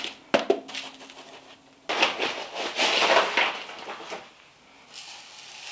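Loose semi-hydro substrate granules being scooped by hand and poured into a plastic pot: a few short rattles near the start, then a longer crackling rattle of grains pouring and settling for a couple of seconds, tailing off to a faint rustle.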